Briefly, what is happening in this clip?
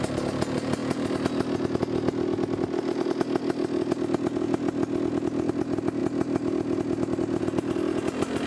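KTM EXC two-stroke engine breathing through an FMF Powercore 2 silencer, idling steadily with a rapid crackle of firing pulses.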